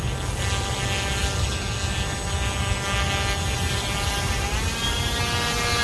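Small electric motor and propeller of a radio-controlled boat whining steadily, dropping in pitch about four seconds in as the throttle eases, over a steady low rumble.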